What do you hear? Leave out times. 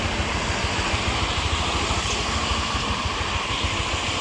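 Road traffic: cars driving past along a street, a steady low noise.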